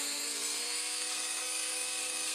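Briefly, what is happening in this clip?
Radio-controlled T-Rex 600 helicopter in a Bell LongRanger scale body spooling up from rest.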